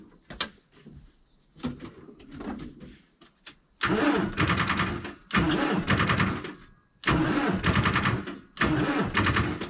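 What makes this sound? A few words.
tractor starter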